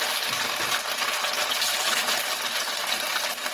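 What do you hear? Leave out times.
Cubes of firm tofu pan-frying in hot oil in a nonstick wok: a steady sizzle with fine crackling.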